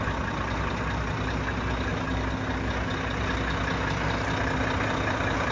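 Heavy truck diesel engine idling steadily.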